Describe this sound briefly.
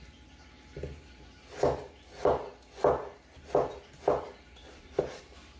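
Cleaver chopping raw chicken breast on a thick round wooden chopping board: irregular knocks of the blade through the meat onto the wood, some single and some in quick runs, with short pauses between.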